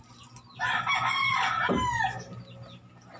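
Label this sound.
rooster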